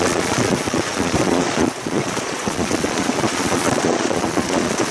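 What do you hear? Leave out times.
Gusty wind buffeting the microphone, with an uneven rushing noise that rises and falls.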